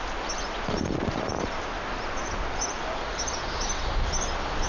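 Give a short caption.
Outdoor ambience.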